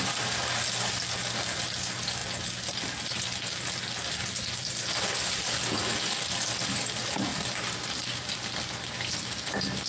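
Battered Japanese angelica-tree (dureup) shoots frying in oil in a nonstick frying pan: a steady sizzle with fine crackles, with a few light taps about seven and nine seconds in.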